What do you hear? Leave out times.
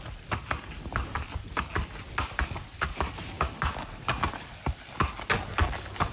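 Hooves of a Missouri Fox Trotter gelding clip-clopping on a paved lane under a rider, a quick run of sharp hoof strikes.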